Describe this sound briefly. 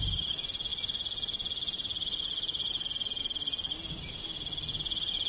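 Night chorus of insects: steady, high-pitched trilling in several layers that keeps going throughout.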